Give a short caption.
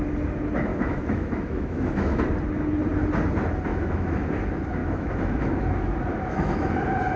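An R188 subway train on the 7 line running along the track, heard from inside the car: a steady rumble of wheels on rail with clicks over the rail joints.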